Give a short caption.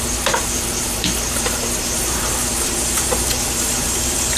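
Pork belly sizzling steadily on an electric grill pan, with a few light clicks of chopsticks against the pan.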